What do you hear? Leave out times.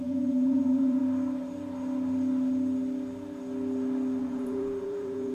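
Quartz crystal singing bowls ringing as several overlapping sustained tones.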